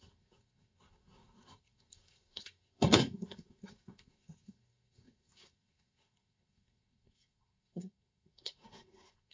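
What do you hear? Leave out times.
Rotary cutter cutting through quilt layers along a paper scallop template on a cutting mat, with scattered small clicks and rustling of paper and fabric.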